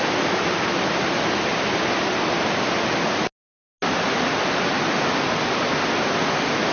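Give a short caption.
A steady rushing noise like flowing water.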